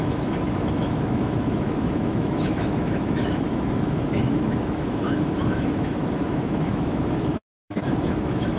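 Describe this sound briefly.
Steady engine drone and road rumble of a semi truck heard from inside its cab while it drives at highway speed, with a few faint ticks or rattles.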